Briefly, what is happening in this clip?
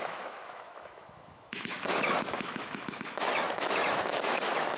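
Pyrotastic firework firing aerial shots one after another.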